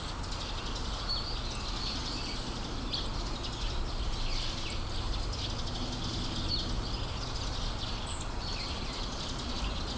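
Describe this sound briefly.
Outdoor ambience: a steady low rumble with scattered faint high chirps of small birds.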